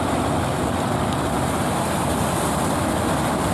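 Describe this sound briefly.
Fishing boat engines running steadily, mixed with the wash of surf.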